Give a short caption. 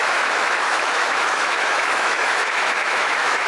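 Congregation applauding: the applause breaks out suddenly and holds steady.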